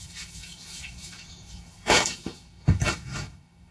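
A sharp click about two seconds in, then two softer knocks about a second later, as a plastic seasoning shaker is handled and put down.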